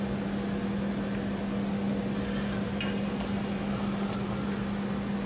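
Steady low hum with an even hiss, the room's background noise. A faint tick comes about two and a half seconds in.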